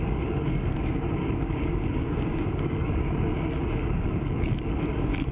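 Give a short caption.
Steady wind rush over the microphone of a handlebar-mounted camera on a moving road bike, mixed with tyre noise on the asphalt.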